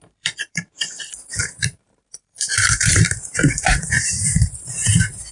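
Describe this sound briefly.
A large cardboard parcel being opened by hand: a few scattered taps and scrapes.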